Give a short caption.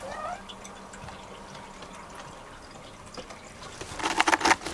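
Cats moving and tussling on a carpeted cat tower.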